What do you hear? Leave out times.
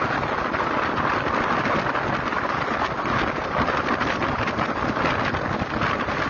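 Steady rushing road and wind noise from inside a vehicle travelling at highway speed.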